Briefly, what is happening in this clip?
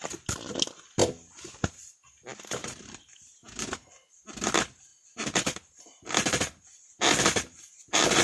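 Threaded plastic PVC fitting being screwed into a steel sump pump's discharge port.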